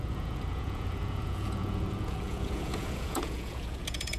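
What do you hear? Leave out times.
An engine running with a low rumble, with a few sharp knocks and clattering handling noises over it.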